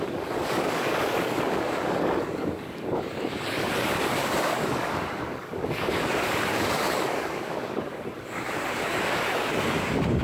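Small lake waves breaking and washing up a pebble shore, surging in every two to three seconds. Wind buffets the microphone throughout, with a heavy rumble near the end.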